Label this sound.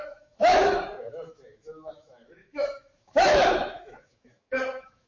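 shouting group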